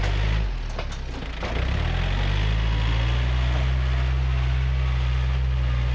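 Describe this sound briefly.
Yanmar EF514T 51-horsepower diesel tractor engine running steadily while the tractor pushes soil with its blade.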